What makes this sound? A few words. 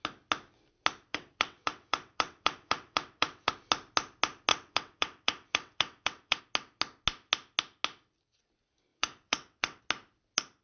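hammer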